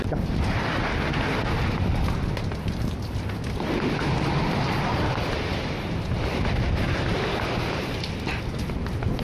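Footsteps climbing outdoor stairs, with wind rumbling on the phone's microphone.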